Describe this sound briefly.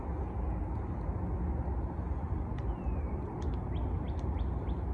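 Wind rumbling on a handheld microphone in woodland, with rustling and crackling of leaves, stems and undergrowth being brushed and stepped through.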